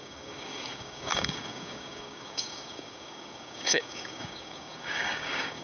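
A golf club striking the ball on an approach shot from the fairway: one sharp crack about one and a half seconds in.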